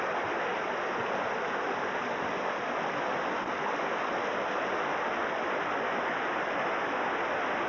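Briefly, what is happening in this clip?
Small creek rushing over rocks in rapids: a steady, even rush of white water.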